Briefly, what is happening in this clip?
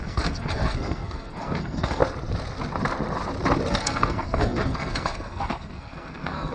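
Mountain bike descending a rocky dirt trail: tyres rolling over dirt and stones and the bike rattling, with wind buffeting the microphone and a few sharp knocks from hitting rocks.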